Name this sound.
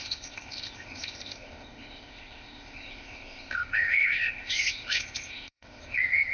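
songbird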